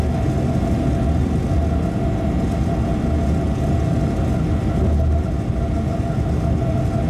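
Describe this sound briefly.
Locomotive running light at steady speed, heard from the cab: a continuous low rumble of wheels and running gear, with a steady hum from on-board equipment.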